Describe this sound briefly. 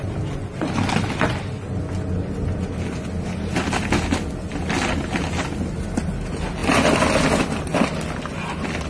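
A cat digging and pawing in snow on a crumpled plastic sheet: irregular crunching and rustling with scattered sharp clicks.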